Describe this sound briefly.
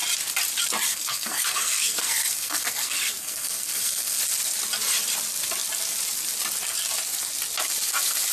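Two metal spatulas clacking and scraping on a flat-top griddle as egg, meat and shredded cabbage are stir-fried, over a steady sizzle.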